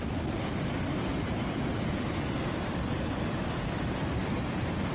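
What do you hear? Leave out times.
Steady, even rush of falling and tumbling water from a waterfall and its stream below.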